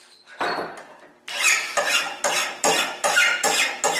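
Hand file rasping across the edge of a steel angle-iron bracket: one stroke about half a second in, then regular back-and-forth strokes at about two to three a second from one and a half seconds in, some with a brief squeal.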